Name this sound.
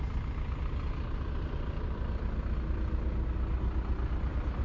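engine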